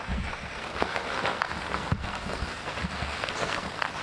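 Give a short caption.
Diesel truck running under way, a steady low engine drone buried in heavy road and wind rumble.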